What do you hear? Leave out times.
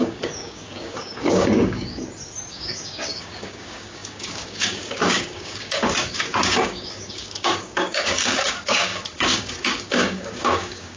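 Metal handling on a steel mower deck: a belt pulley worked off its spindle by hand.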